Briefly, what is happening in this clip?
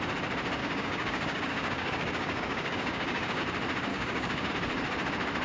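Crushed rock pouring onto the steel mesh deck of a vibrating screen, a dense, continuous clatter of stones on steel.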